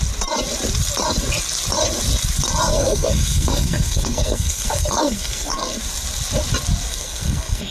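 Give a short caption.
Sliced onions sizzling in oil in an aluminium kadai, with a wooden spatula scraping and knocking against the pan as they are stirred.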